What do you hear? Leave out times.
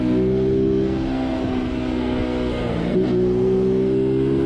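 Honda Biz's single-cylinder four-stroke engine running under way, a steady drone that climbs slowly in pitch.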